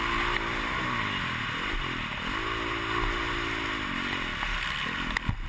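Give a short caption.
Motocross dirt bike engine heard from an onboard camera, revving up and down over and over as the throttle is worked around the track.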